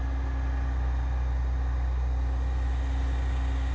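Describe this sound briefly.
Truck diesel engine running steadily, a constant low drone, as it powers a truck-mounted grapple crane lifting rail.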